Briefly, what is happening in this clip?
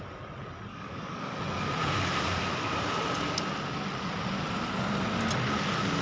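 Steady background noise of road traffic, with a few faint clicks as the drill stand's steel column is handled and fitted into its base.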